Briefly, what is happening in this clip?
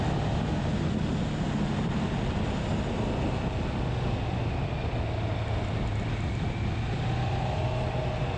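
650cc sportbike engine running at road speed, its pitch rising and falling as the throttle opens and closes, under heavy wind noise on the microphone.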